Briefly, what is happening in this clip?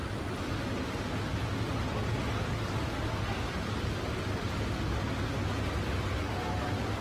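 A steady, even hiss of noise with a low hum beneath it.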